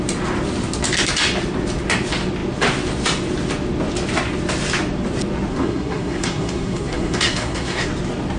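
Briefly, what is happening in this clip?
Scattered knocks, clicks and light clatters of household items being handled and set down during tidying, over a steady low background hum.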